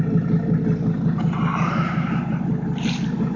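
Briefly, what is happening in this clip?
Mercedes-Benz W123 300D Turbodiesel's five-cylinder diesel engine idling steadily with an even pulse, warming up just after a cold start following three months sitting.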